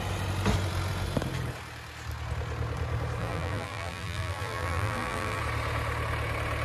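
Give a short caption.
Diesel engine of an LKT forestry skidder working hard as its front blade digs and pushes soil to cut a forest road, the engine note rising and falling with the load. It is loudest just before it drops suddenly to a quieter, steadier run.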